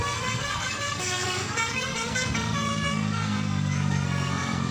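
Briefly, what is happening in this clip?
Bus telolet horn of the basuri type playing a quick multi-note tune, the pitch stepping up and down note by note.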